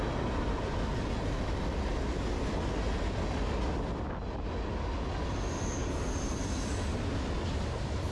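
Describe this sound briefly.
Freight cars of a mixed manifest train (tank cars, boxcars, centerbeam lumber cars) rolling past close by.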